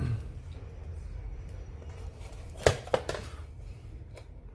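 Handling noise: two sharp clicks about a third of a second apart, a little past the middle, over a steady low hum.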